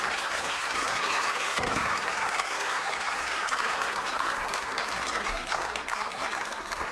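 Audience applauding: steady, dense clapping that thins a little near the end.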